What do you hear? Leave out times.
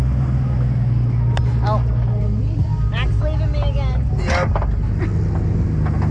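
A Jeep's engine running steadily at low crawling speed over slickrock, a constant low drone.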